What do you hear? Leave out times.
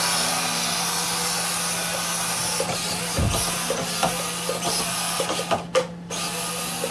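Axial SCX-24 mini rock crawler driving on carpet: its small electric motor and gears whirring, with tyres scuffing the carpet.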